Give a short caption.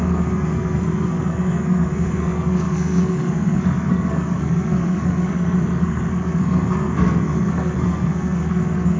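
Tata Hitachi hydraulic excavator's diesel engine running steadily while the machine digs, with a few scattered knocks of rock.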